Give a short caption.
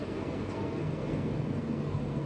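Interior running noise of a Class 323 electric multiple unit at speed: steady wheel-on-rail rumble under a low traction hum that shifts in steps.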